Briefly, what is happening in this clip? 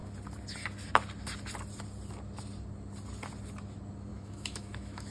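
Paper and packaging handling: rustles, light taps and clicks as a printed booklet's pages are flipped and a paper sleeve and coiled cable are moved about.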